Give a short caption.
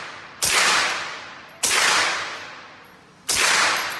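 Slow aimed semi-automatic fire from a B&T GHM9 9x19mm pistol.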